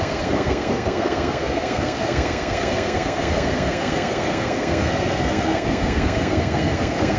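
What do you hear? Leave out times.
Ocean surf from a heavy storm swell breaking on a beach, a steady roar of waves.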